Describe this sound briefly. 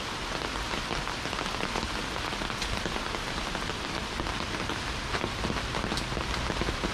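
Heavy rain falling steadily, with many sharp raindrop hits close by.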